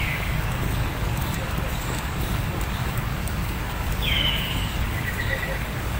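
Two short, faint bird whistles, each falling in pitch, about four seconds apart; the second is followed by a brief level note. Under them is a steady low rumble.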